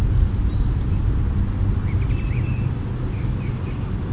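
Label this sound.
wind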